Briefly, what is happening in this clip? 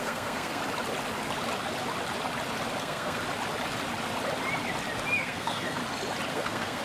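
Steady rush of flowing stream water.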